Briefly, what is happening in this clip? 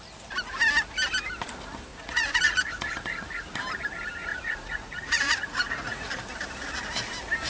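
Wild geese honking in repeated bursts of calls as a small flock flies overhead.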